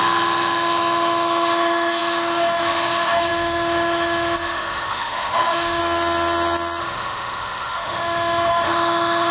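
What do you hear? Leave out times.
CNC vertical milling machine's end mill cutting aluminium under flood coolant: a steady, high-pitched machining whine made of several held tones.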